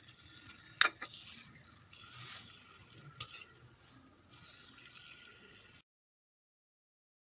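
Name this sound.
water pouring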